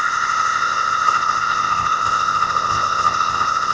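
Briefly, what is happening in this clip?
Mamod Boulton live-steam model locomotive running, heard from inside its cab: a steady high tone with a rapid, even pulse of exhaust beats over a low rattling rumble from the running gear.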